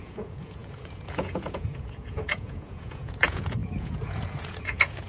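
Irregular metallic clicks and knocks of a spanner working the bolts on an exhaust heat shield, over rustling and scraping of clothing close to the microphone.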